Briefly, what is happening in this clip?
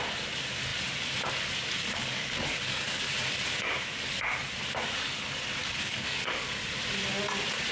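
Pumpkin cubes sizzling and frying in butter with onion and garlic in a stainless steel pot while a wooden spoon stirs them. A steady frying hiss runs under irregular sharp knocks of the spoon and food against the pot.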